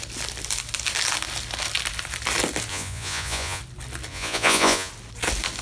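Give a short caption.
Packaging unwrapped by hand: a padded mailer and the clear plastic wrap around a phone crinkling and tearing in irregular stretches.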